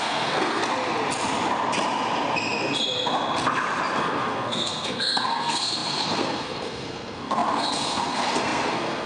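Racquetball rally: the hard rubber ball repeatedly smacking off racquets and the court walls and floor, with brief high squeaks from court shoes on the hardwood floor.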